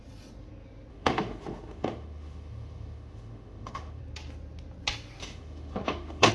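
A plate knocking and clattering against a melamine tray as the two are turned over together: several sharp knocks, the loudest about a second in and again near the end, over a low steady hum.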